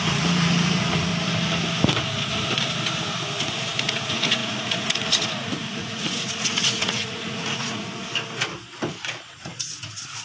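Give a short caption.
Canon iR 2206 photocopier running a copy job.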